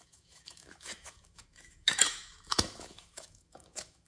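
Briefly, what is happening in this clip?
Hands handling and opening puzzle-shaped plastic clay containers and packaging.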